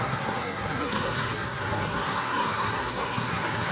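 Basketball game sounds in a large gym: the ball bouncing on the hardwood court and sneakers squeaking over a steady murmur of spectators.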